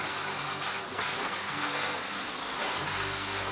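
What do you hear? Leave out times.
High-pressure drain jetter spraying water through a turbo drill nozzle inside a clogged toilet drain pipe. It makes a loud, steady hiss over the low, steady hum of the jetter's pump.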